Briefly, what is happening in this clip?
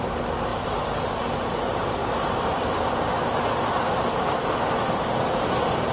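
Powerhouse Cone mini cone fountain firework burning.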